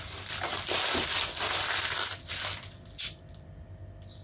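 Brown paper bread bag crinkling and rustling for about two and a half seconds while a piece of crusty French baguette is pulled from it, then one sharp crackle about three seconds in.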